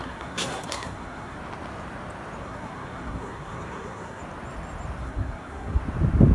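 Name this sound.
outdoor ambience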